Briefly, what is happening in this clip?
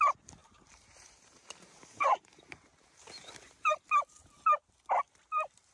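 Beagle hounds baying on a rabbit's scent trail. A few scattered barks come first.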